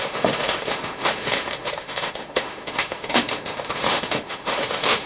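Paper packaging being handled and crinkled, a run of short irregular crackles and rustles, with one louder snap near the end.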